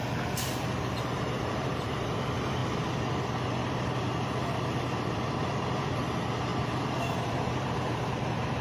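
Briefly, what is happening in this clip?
Steady rumble of idling diesel semi-trucks.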